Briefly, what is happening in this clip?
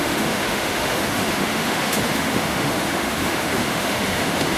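Shallow creek rushing steadily over rocks.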